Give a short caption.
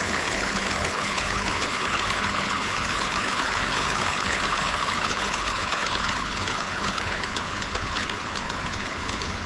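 HO scale model trains rolling past on KATO Unitrack: a steady whir of metal wheels and motors, with rapid fine clicking throughout as wheels cross the track joints.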